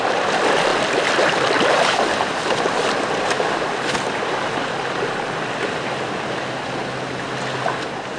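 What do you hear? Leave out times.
Creek water running steadily.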